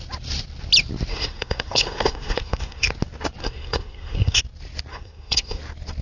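A toddler's squeaky sandals squeaking with each step, a short high chirp about once a second as the child walks.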